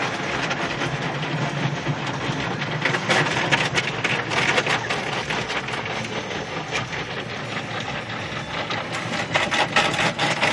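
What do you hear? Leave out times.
Automatic car wash heard from inside the car's cabin.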